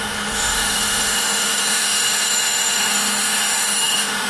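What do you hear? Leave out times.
Bandsaw running faintly with a steady hum while its blade cuts through red oak plywood.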